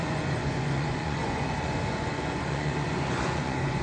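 Honda CBR150R's single-cylinder four-stroke engine running at a steady cruise, with wind and road noise from riding.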